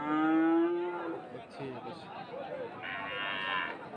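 A young Friesian-cross bull mooing: one long call, rising at the start and then held steady for about a second and a half. A shorter, higher-pitched call follows near the end.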